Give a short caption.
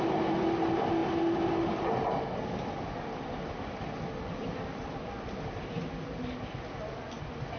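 Nankai electric train pulling out and accelerating past.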